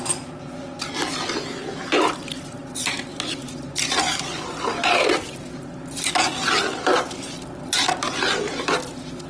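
Metal spoon stirring rice through boiling water in a large metal pot, scraping against the pot in a series of irregular strokes.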